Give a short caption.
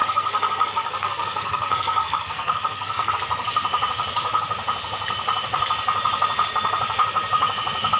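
A machine running steadily: a continuous drone with a constant high whine over it and a rapid flutter.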